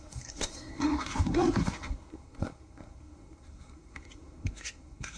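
Handling noise as a power-supply circuit board and small tools are moved about on a cutting mat: a rustling stretch about a second in and a few scattered small clicks and knocks.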